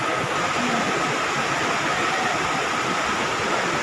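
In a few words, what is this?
waterfall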